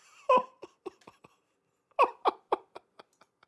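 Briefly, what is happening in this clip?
A man laughing softly in two runs of short breathy pulses.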